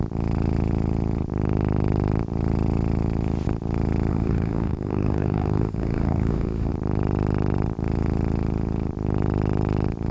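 Domestic cat purring close to the microphone: a steady rumble that swells and eases with each breath, about one breath a second.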